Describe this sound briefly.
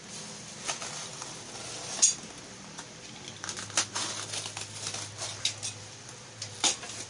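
Cardboard shipping box being unpacked by hand: packing tape cut with a blade, cardboard scraping and rubbing as the flaps are pulled open, with irregular sharp clicks and scrapes.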